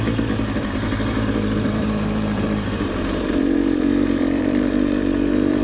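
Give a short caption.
Two-stroke single-cylinder engine of a 2020 KTM 300 XC-W TPI dirt bike being ridden, revs rising and falling with the throttle.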